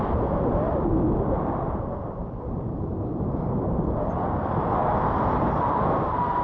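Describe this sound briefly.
Airflow of a paraglider's flight rushing over a pole-mounted action camera's microphone.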